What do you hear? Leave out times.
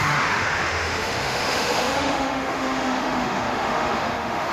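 Highway traffic: cars, lorries and a coach passing.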